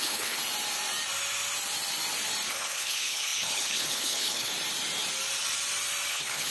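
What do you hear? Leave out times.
Angle grinder with a cutting disc grinding through the sheet-steel panel of a gate, a steady high hiss of the disc biting the metal.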